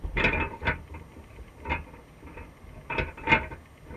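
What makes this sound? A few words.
crab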